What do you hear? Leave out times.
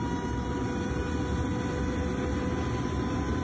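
Homemade gas-fuelled Mark 3 jet engine running on a test stand: a loud, steady rush with a thin whine in it that creeps slightly higher in pitch.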